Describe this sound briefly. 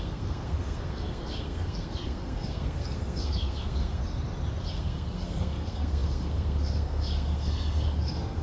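Outdoor ambience.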